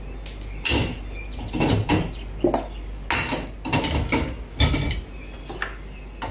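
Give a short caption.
Drinking glasses being set into a dishwasher's wire top rack: a dozen or so separate clinks and knocks of glass against the rack, irregularly spaced.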